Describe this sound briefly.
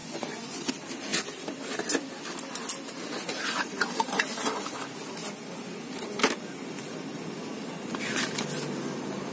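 Hands unpacking a cardboard box: cardboard scraping and paper and plastic packaging rustling and crinkling.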